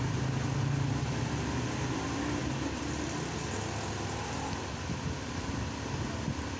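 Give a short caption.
A steady low engine rumble, like a motor vehicle running or idling nearby, with a constant background hiss.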